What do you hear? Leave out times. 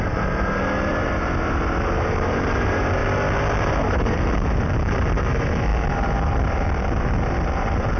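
Oreca FLM09 LMPC prototype's Chevrolet V8 at racing speed, its pitch climbing and dropping repeatedly through gearchanges and corners, under a loud rush of wind buffeting the open-cockpit onboard microphone.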